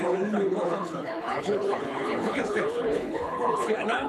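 Speech only: men talking, with several voices overlapping.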